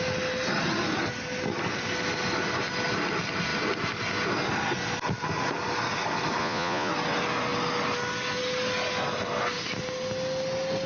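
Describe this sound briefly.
Milwaukee M18 cordless backpack vacuum (0885-20) running steadily with a constant motor whine, its hose nozzle sucking over a car's floor mats, with a couple of small knocks of the nozzle.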